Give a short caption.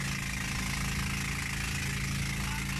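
Outrigger bangka boat's inboard engine running steadily while underway, under a constant rush of wind and water.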